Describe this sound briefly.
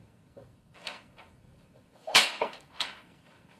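Hanwei Tactical Katana blade slicing through a hanging sheet of newspaper.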